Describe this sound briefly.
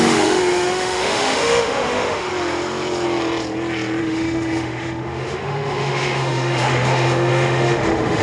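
Winged sprint car's Gaerte-built V8 engine running hard around a dirt oval.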